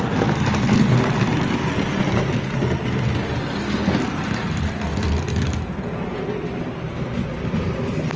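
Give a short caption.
HO-scale model train running on the layout's track.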